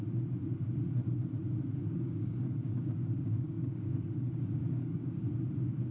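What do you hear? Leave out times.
Steady cabin rumble of a Boeing 777-200 airliner in flight, heard from a seat near the back of the cabin: engine and airflow noise, low and unchanging in level.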